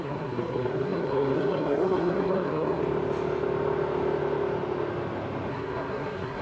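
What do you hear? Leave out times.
A motor scooter's engine running while it is ridden, with steady road and wind noise; the engine note and loudness rise and fall a few times with speed.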